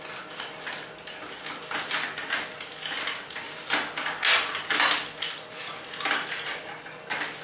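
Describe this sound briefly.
Hard plastic parts of a large transforming action figure clicking and clacking as it is handled and its pieces are fitted and adjusted.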